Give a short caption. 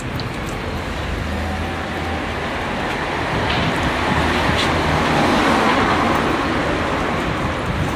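Street traffic.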